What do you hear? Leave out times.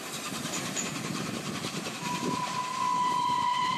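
A1 Pacific steam locomotive Tornado passing through at speed.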